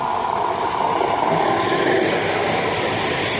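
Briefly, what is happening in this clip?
Trenitalia Alstom Minuetto regional train, two units coupled, running past close by on the track with steady rolling noise.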